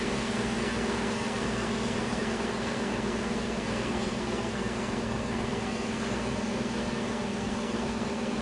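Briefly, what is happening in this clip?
Steady room noise: a low, even hum with a constant hiss, like a fan or appliance running.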